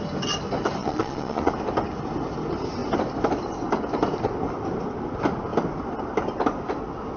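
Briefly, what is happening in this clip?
Narrow-gauge steam train passing a grade crossing.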